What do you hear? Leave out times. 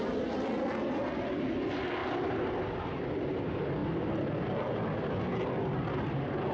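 FTC-2000 (JL-9 Shanying) jet trainer's single turbojet engine running loudly as the jet makes a low display pass.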